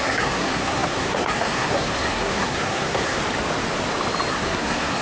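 Steady wash of water and wind around a small paddled boat on a river, with a few faint knocks.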